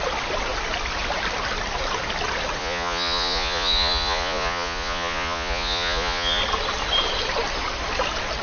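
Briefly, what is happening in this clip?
Steady rush of flowing water, like a stream, with short high chirps scattered through it.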